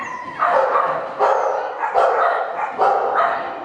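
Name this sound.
dog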